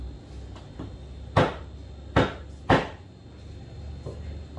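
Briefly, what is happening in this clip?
Butcher's cleaver chopping a leg of mutton into pieces through meat and bone on a wooden tree-stump block: a dozen or so sharp chops at irregular intervals.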